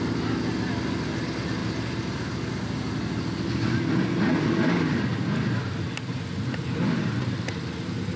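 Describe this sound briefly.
Dodge Ram pickup engine idling at the line with a few blips of the throttle.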